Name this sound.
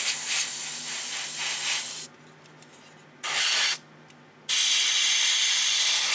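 airbrush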